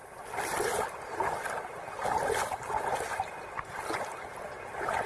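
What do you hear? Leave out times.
Shallow seawater sloshing and gurgling against a camera held at the surface, in irregular surges.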